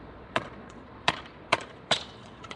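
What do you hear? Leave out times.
Hatchet chopping kindling.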